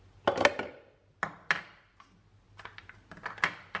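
Hard plastic clicks and knocks, a string of them, as the capsule holder of a De'Longhi Nescafé Dolce Gusto coffee machine is pulled out of the machine and set down on the counter with its capsule inside.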